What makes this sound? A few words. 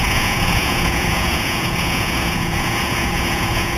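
motorcycle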